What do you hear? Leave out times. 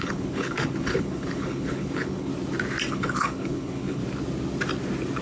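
A person biting and chewing french fries close to the microphone.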